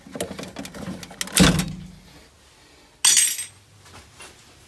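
Boiler hoses and internal parts being handled and unclipped: small clicks and rustling, one loud knock a little under one and a half seconds in, then a short high clattering rattle about a second and a half later.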